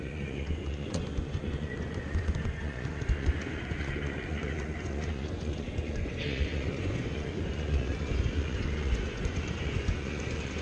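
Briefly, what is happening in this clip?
HO scale model freight cars rolling on track, a light steady clatter.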